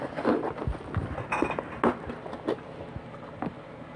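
Small plastic model-kit parts being handled on a work desk: scattered light clicks and rustles, the sharpest click about two seconds in.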